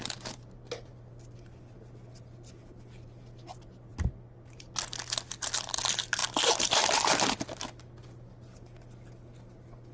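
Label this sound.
card pack wrapper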